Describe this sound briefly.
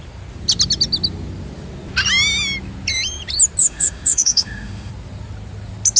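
Orange-headed thrush calling: repeated bursts of short, very high, rapid chirps and sweeping whistles.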